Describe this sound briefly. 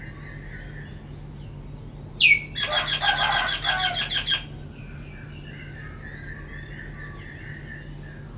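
Roosters crowing.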